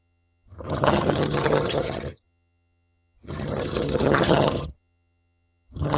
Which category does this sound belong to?
Sound effects > Other